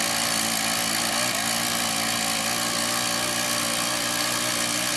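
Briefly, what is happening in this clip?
Small gas-powered mini tiller engine running at idle.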